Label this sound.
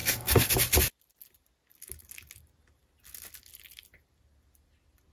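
plastic packaging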